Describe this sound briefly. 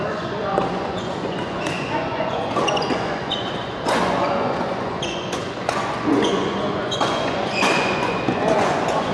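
Badminton rackets hitting a shuttlecock during doubles rallies: sharp clicks at irregular intervals, echoing in a large indoor hall, over a steady background of voices.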